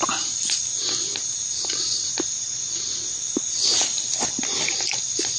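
Steady high-pitched chirring of crickets or other insects, with scattered light clicks and knocks throughout.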